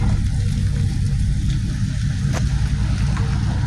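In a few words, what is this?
ferry engine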